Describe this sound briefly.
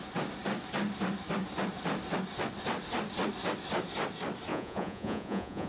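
Southern Railway U class 2-6-0 steam locomotive 31806 working hard with a heavy six-coach train.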